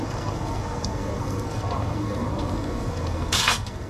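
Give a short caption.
Cooking utensils at work: a metal spatula and frying pan with small clinks and clicks as a fried egg is lifted from the pan onto a bowl of rice.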